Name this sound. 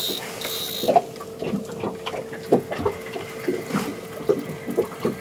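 water lapping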